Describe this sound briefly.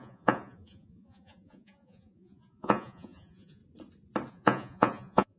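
Wooden pestle pounding ginger, garlic and green chillies in a heavy stone mortar.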